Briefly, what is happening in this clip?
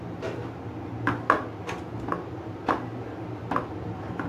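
Chicken drumstick being pressed and turned by hand in a dry flour coating on a ceramic plate, with a scattering of light, irregular clicks and taps against the plate. A low steady hum sits underneath.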